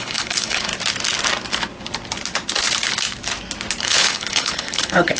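Clear cellophane bag holding a folded shirt crinkling as it is handled, in a run of quick, irregular crackles.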